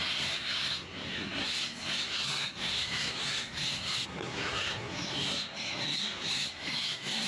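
Hand wire brush scrubbed back and forth over the steel wheel studs of a skid steer's axle hub, in quick strokes of about two or three a second, with a couple of short pauses.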